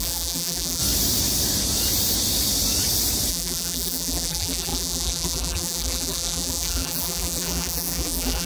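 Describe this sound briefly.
A steady, high-pitched chorus of insects fills the forest without a break. Underneath it runs an uneven low rumble.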